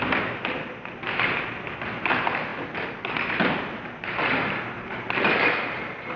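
Air hockey puck and mallets clacking in a fast rally on an air table: a string of sharp hits, about one a second, each trailing off briefly.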